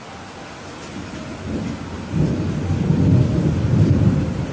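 Steady rain falling, with a long roll of thunder that builds from about two seconds in, peaks a little later and eases off near the end.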